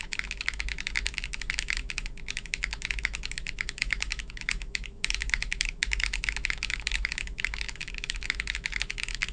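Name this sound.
mechanical keyboard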